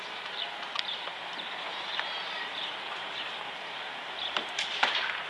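A horse's hoofbeats on a sand arena as it canters, with a few sharp snaps about four and a half seconds in.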